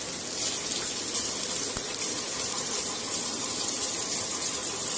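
Sliced onions sizzling steadily in hot oil in a steel pot as a wooden spatula stirs them, sautéing on the way to brown.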